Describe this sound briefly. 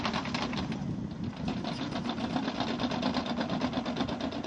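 Caterpillar D6N LGP bulldozer's diesel engine running, with the fast, steady clatter of its steel tracks.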